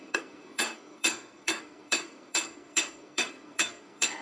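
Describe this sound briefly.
Hand hammer striking heated steel from a cut-off spanner, held in pliers on an old hammer head used as a makeshift anvil.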